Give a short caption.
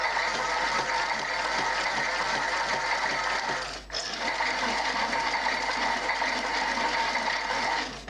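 LIMO TOY toy washing machine running. A few clicks of handling and button presses come first.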